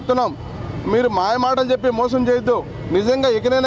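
A man speaking in a raised voice to press microphones, in short phrases with brief pauses, over a steady low background rumble.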